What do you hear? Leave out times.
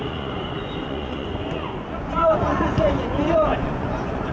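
Open-air football pitch sound.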